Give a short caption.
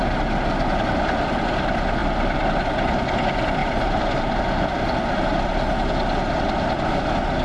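Diesel locomotive engines running steadily at close range, a continuous rumble that holds level throughout.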